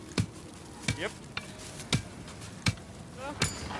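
Five sharp knocks, spaced about three quarters of a second apart: hammering at a thatching site where reed is going onto a roof.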